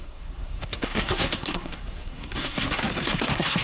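Bharal (blue sheep) hooves clattering on rock and loose stones as the animals bolt in panic: a rapid, uneven clatter starting about a second in and loudest near the end.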